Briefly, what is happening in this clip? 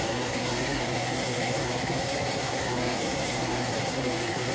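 1977 Gleaner M2 combine running steadily while its corn head takes in rows of standing corn: a loud, dense machine din with a constant hum.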